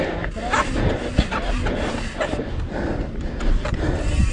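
Hardtail mountain bike on a fast descent of a dirt trail: its tyres crunch over dirt and stones, and its frame and chain rattle in irregular clicks and knocks over a steady rush of wind and rolling noise.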